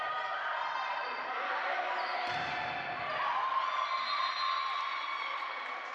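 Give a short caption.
A volleyball being struck during a rally, heard as a few dull thumps, over continuous shouting and calling from players and spectators.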